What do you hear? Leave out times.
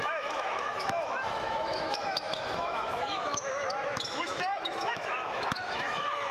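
Live game sound of basketball in a gym: the ball bouncing and sneakers squeaking on the court in quick short squeaks, over the voices of players and spectators echoing in the hall.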